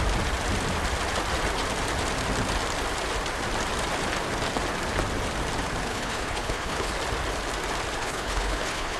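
Steady rain setting in, an even hiss with a low rumble underneath.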